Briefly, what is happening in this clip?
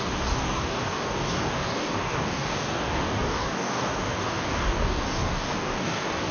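Tropical rainforest ambience: a steady even hiss with faint high insect chirps scattered through it. A few dull low thumps come and go.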